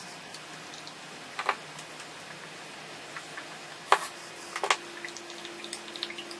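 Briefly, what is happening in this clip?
Small plastic Lego pieces clicking and clattering as they are handled and put together by hand: scattered sharp clicks.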